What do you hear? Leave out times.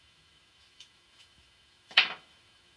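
A few sharp knocks of tools or objects being handled on a wooden workbench.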